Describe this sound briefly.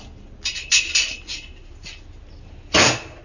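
Cast iron cooking grates being lifted out of a charcoal grill and set down, with a run of metal clanks and knocks.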